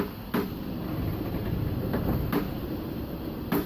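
A handful of sharp knocks and clicks at uneven intervals over a steady low rumble.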